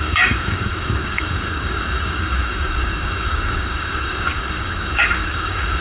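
Two sharp clicks about half a second apart just after the start, the second with a brief ringing edge. Then a few faint single ticks over a steady low hiss of open-field background.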